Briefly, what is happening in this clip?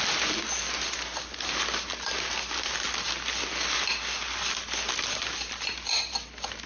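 Plastic cereal bag crinkling and rustling as it is handled.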